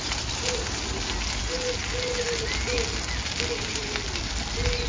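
Sausages and burgers sizzling on the grates of a gas barbecue grill, a steady hiss with fine crackling.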